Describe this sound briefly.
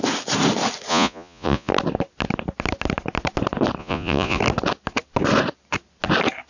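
Close-miked ASMR trigger sounds: long nails tapping and scratching on a padded fabric pouch.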